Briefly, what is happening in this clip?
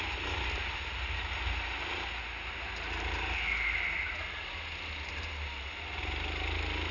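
Go-kart running hard around a track from the driver's seat, its motor note rising in pitch along the straights and dropping back for the corners, over a steady low rumble.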